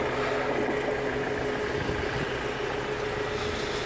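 Ford Transit Custom's Euro 6 diesel engine idling steadily, with a sharp click just after the start and a fainter one about a second in.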